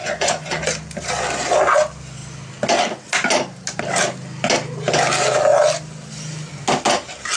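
Steel spoon scraping and knocking against the sides of an aluminium pressure-cooker pot while stirring a thick, thickening rice-flour dough, in irregular strokes with a few sharper knocks.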